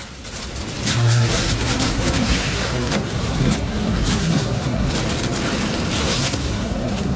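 Paper towel rubbing and crinkling against a USB stick's circuit board as it is wiped clean with alcohol, a steady rustle with many small crackles starting about a second in.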